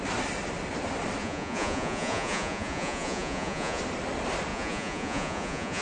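Passenger train rolling along the platform track: a steady rumble with its wheels clacking over the rail joints, a clack about every second.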